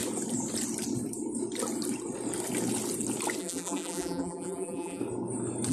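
Dako 4 kg tanquinho washing tub running, its fast-spinning impeller (turbilhonador) churning and sloshing soapy water and clothes in a steady wash.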